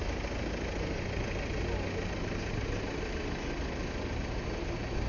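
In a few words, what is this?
truck engine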